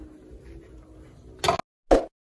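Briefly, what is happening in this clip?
Restored antique crosscut hand saw cutting through a tree branch clamped in a vise.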